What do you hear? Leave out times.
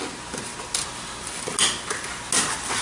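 Scattered light clicks and taps of small objects being handled on a desk, at irregular intervals, over a faint steady electrical hum.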